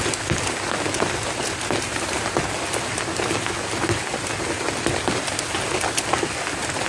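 Light rain: scattered drops ticking at irregular intervals, about one every half second to a second, over a faint steady hiss, with the sharpest tick about half a second in.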